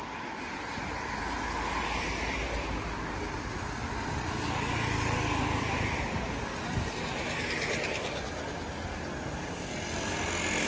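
Street traffic on the road alongside: cars and a motorbike driving past. The sound swells about halfway through and again near the end, the second time with an engine tone that rises and falls as it passes.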